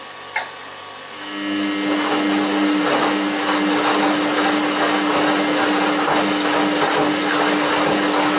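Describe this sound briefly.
Samsung Ecobubble WF1804WPU washing machine tumbling its load in the main wash. A single click comes first.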